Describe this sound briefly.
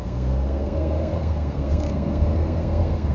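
Car interior noise: quiet while the car is stopped.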